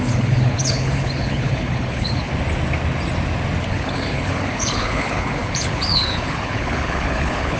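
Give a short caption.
Steady low rumble of road traffic.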